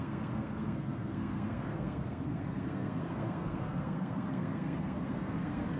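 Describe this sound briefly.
Geothermal steam vent rushing steadily as a jet of near-boiling steam pours out of a rock pile.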